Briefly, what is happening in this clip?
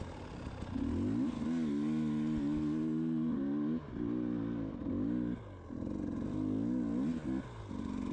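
Dirt bike engine on a trail ride, the throttle opened and closed in repeated short bursts so the engine pitch keeps rising and falling.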